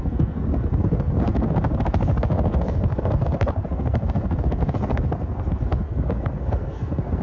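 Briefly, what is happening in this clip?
Casablanca Nouvelle ceiling fan running fast, its blade wash buffeting the microphone in a loud, steady rush of wind noise.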